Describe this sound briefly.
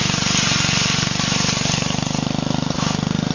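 Tielbürger tw50 weed brush working: its small petrol engine runs steadily while the spinning brush scrubs weeds out of the joints between paving stones. A scraping hiss rises and falls as the brush is pushed along.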